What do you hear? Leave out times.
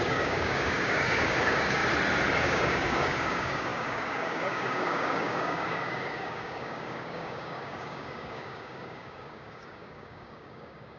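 A freight train approaches.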